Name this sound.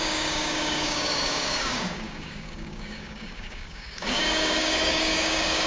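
electric motor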